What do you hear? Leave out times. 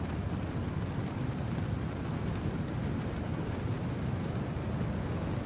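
Steady rain and wind: one continuous, even noise, heaviest in the low range, with no single drops, thunder claps or breaks standing out.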